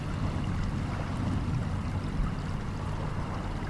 Port Hardy, BC, Canada - Lochness Monster
Sound of the Lochness Monster. Recording with Love from the beach
28 November, 14:53